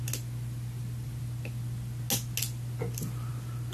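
Sharp little metal clicks from a lock pick working the pin stack inside a Master Lock Pro Series 7035 padlock during single-pin picking, coming in pairs with pauses between.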